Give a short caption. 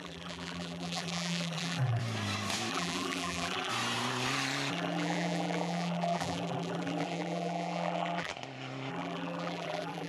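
Hill-climb race car engines revving up and down through corners.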